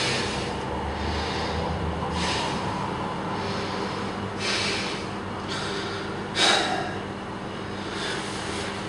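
A man breathing hard from the exertion of repeated one-legged pistol squats: a sharp, breathy exhale about every two seconds, five in all, the strongest at the start and about six and a half seconds in.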